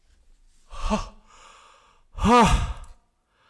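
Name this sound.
man's voice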